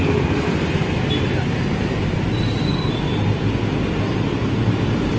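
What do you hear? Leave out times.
Steady heavy road traffic passing close: diesel truck engines, motorcycles and tyre noise.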